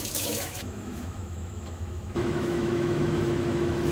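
Tap water running briefly into a steel sink. Then, a little over two seconds in, a steady mechanical hum with one level droning tone starts suddenly and holds, near a lidded wok on a gas stove.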